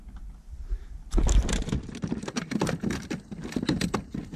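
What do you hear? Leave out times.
Handling noise from a fish being held and worked over on a plastic kayak.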